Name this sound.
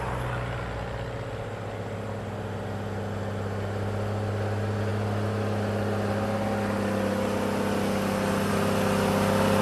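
motor grader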